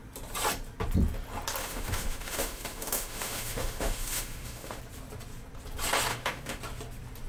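Plastic shrink wrap crinkling and tearing as it is peeled off a sealed cardboard box of trading cards, with the cardboard box handled and opened, in a run of irregular crackles and rustles that grow louder about two-thirds of the way through.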